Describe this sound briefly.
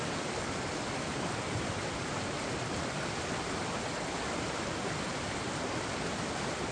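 Small waterfall on a rocky mountain stream pouring into a pool: a steady rush of falling water.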